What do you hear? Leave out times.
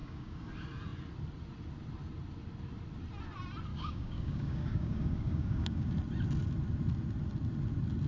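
Boeing 777-300 engines and airflow heard inside the cabin.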